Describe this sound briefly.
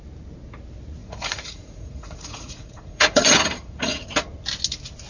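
Kitchenware being handled: faint rustling of a paper bag of crisp mix.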